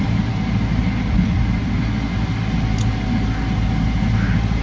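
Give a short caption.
Motor vehicle engine running steadily at low speed: a continuous low drone with faint steady tones and road noise, without any revving.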